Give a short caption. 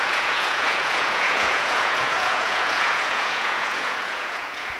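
Audience applauding after a trumpet piece.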